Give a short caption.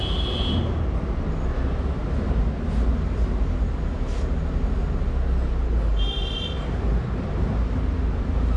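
Steady low rumble of background road traffic.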